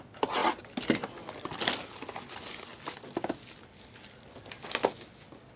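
Plastic shrink-wrap on sealed trading-card hobby boxes being slit with a box cutter and pulled away: irregular crinkling and tearing rustles.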